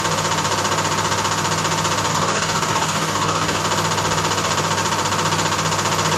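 A faint steady low hum over even hiss, growing louder near the end.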